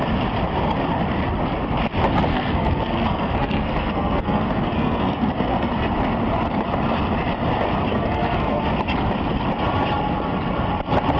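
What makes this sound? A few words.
train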